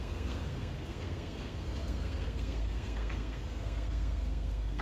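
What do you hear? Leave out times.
A steady low rumble, with a few light metal clicks and taps as the parts of a dismantled car steering rack are handled.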